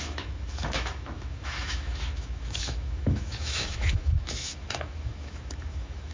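Paper rustling as sheets are slid and handled over a printed worksheet, in scattered bursts, with a few soft thumps about three to four seconds in.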